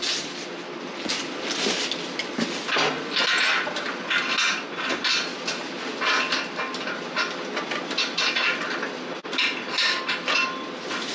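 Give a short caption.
Steel engine hoist being handled and set up: repeated metal clanks and knocks of square steel tubing, pins and legs.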